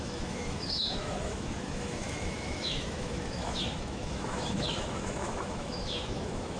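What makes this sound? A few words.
bird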